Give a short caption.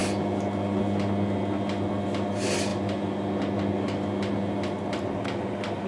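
Grundig GWM 4762 front-loading washing machine starting its intermediate spin after the main wash.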